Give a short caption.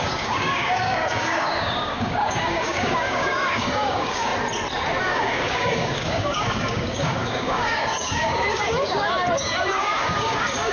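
Crowd voices in a gymnasium during a basketball game, many people talking and calling out at once, with a basketball bouncing on the hardwood court.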